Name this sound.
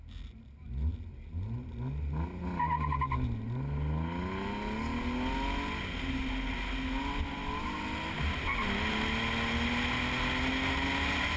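car engine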